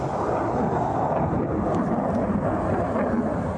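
Jet roar of an F-22 Raptor in flight, from its twin Pratt & Whitney F119 afterburning turbofans: a loud, steady low rumble.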